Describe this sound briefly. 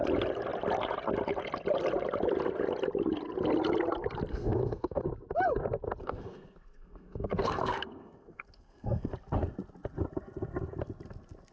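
Underwater sound of a freediving spearfisher: water sloshing and rushing against the camera housing, broken by many irregular knocks and clicks.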